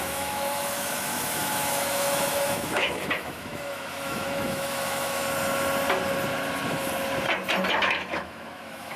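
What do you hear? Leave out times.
2001 Komatsu PC200PU-6LE excavator running.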